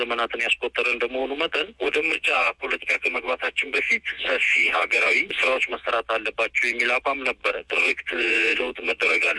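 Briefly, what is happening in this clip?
Only speech: a narrator talking without pause.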